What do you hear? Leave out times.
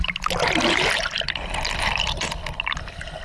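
Seawater splashing and gurgling around an action camera at and just below the surface as snorkelers kick with fins.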